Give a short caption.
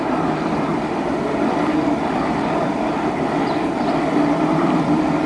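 Aiper Seagull Pro robotic pool cleaner at the waterline on the pool wall, its pump motor humming steadily while its outlet jet sprays and splashes water across the surface.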